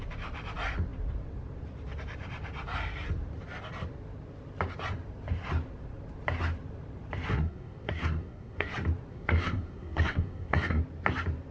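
A chef's knife cutting bacon on a wooden cutting board. A few drawn-out sawing strokes through the bacon slices are followed, from about four and a half seconds in, by a run of crisp chops of the blade onto the board, roughly one to two a second, as the bacon is diced.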